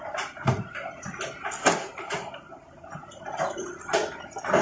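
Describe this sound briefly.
Hitachi 200-class excavator's steel bucket digging rocky soil, with irregular clanks, knocks and scrapes as it strikes and drags stones.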